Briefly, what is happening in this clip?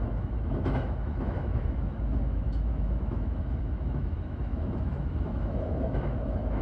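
Tokyo Waterfront Area Rapid Railway 70-000 series electric train running at speed, heard from the driver's cab: a steady rumble of wheels on rail, with a click now and then.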